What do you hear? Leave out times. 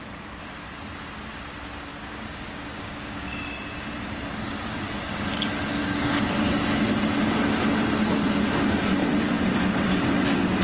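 Freight train passing close by: a diesel locomotive's engine note grows louder as it approaches.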